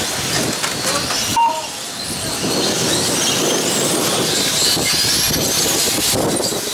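Several 1/8-scale brushless electric RC race cars running on an asphalt track. Their motors give a high whine that rises and falls in pitch as the cars speed up and slow down.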